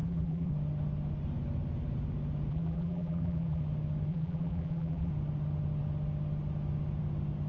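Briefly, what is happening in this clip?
Diesel railcar engine running steadily with a constant low drone, no clear change in pitch or speed. The recording is overloaded and distorted by a microphone set too hot for the loud surroundings.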